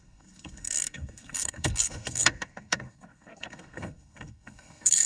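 Ratchet wrench clicking in irregular runs as a Loctited 13 mm pinch bolt on a steering shaft is worked loose, with a brief high squeak near the end.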